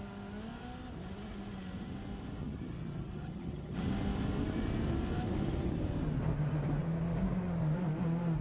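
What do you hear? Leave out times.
VW Beetle GRC rally car's turbocharged four-cylinder engine revving hard under acceleration, its pitch climbing and dropping repeatedly through gear changes and lifts.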